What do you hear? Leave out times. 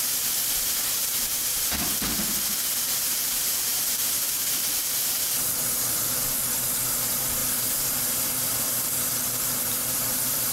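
Floured chicken drumsticks deep-frying in a pan of grease: a loud, steady sizzle.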